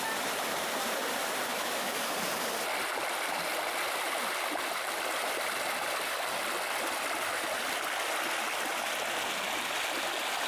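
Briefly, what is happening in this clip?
Muddy storm floodwater rushing steadily down a stone-walled ravine channel, the ravine running in spate.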